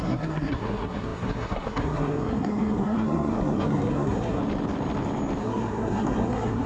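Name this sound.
truck engine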